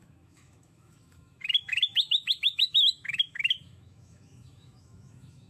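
Ruby-throated bulbul (kutilang emas) singing a quick run of about a dozen short, rising, chirpy notes, about five a second, starting about one and a half seconds in and lasting about two seconds.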